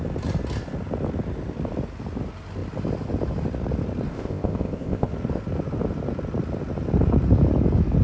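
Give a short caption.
Sumitomo crawler excavator's diesel engine running steadily with a fast rattle, working the arm in mud.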